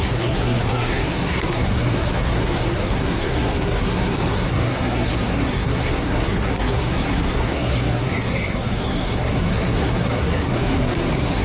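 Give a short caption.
Steady outdoor background hum with faint, scattered bird chirps and a few sharp clicks.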